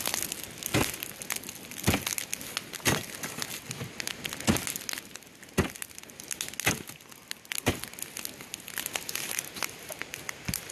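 Burning wood and charcoal in a steel oil-drum biochar kiln being tamped down with a flat metal blade on a wooden pole: crunching strikes about once a second, with smaller crackles from the fire between them.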